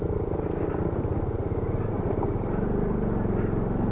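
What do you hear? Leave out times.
Bajaj Dominar 400's single-cylinder engine running steadily as the motorcycle rides over a rough gravel track.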